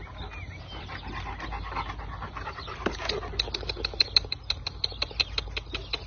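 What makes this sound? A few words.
dog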